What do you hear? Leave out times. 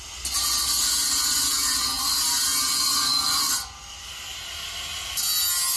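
Electric angle grinder with a cutting disc cutting into the rim of a stainless steel beer keg, with a harsh metal-cutting screech.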